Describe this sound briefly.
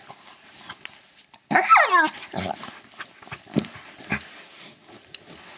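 Dog vocalising.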